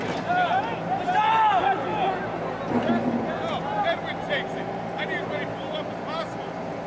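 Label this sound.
shouting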